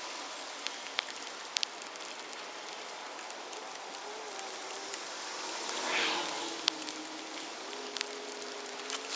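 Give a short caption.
Light rain pattering, with scattered sharp ticks of drops landing.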